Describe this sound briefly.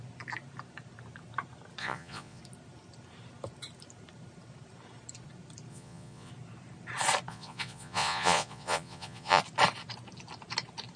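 Close-miked eating of gochujang jjageuli stew with glass noodles: chewing.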